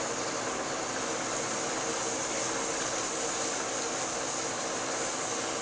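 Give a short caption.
Metal lathe running, its chuck spinning a large round steel workpiece.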